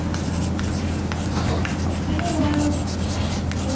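Chalk writing on a blackboard: a scatter of light taps and scratches as the chalk strikes and drags across the board, over a steady low hum.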